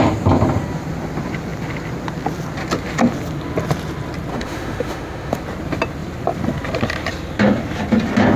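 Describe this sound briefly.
Sparse knocks, taps and scrapes of beehive parts being handled: the hive cover and frames are moved and set down on the metal hive stand.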